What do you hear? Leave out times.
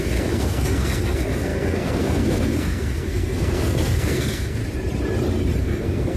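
Aluminum coal gondola cars of a CN freight train rolling past at close range: a steady low rumble of steel wheels on the rails with clacks.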